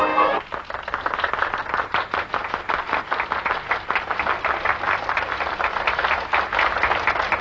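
An orchestra's string-led playing stops under half a second in, and an audience breaks into dense, steady applause.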